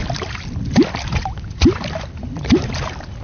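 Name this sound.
kwok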